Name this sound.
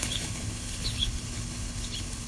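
hum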